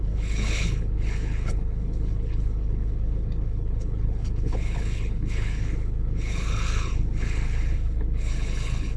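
Steady low rumble of a car's cabin with the engine running. Soft breaths hiss through a face mask every second or so.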